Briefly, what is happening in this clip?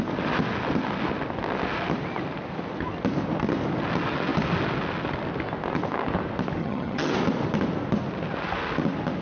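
Aerial fireworks display.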